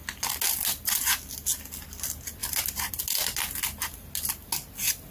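Scissors cutting through the folded brown kraft paper of a paper lunch bag, a series of short, irregular snips.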